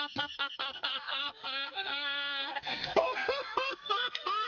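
Several people laughing hard in a rapid ha-ha rhythm, with one drawn-out wavering cry of laughter a little after two seconds in.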